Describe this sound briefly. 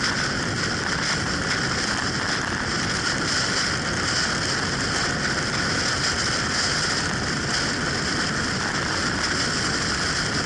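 Steady wind rush and road noise of a motorcycle travelling at road speed, heard from a camera mounted on the moving bike, with the engine running underneath at an even pace.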